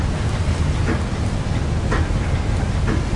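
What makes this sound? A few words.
ticking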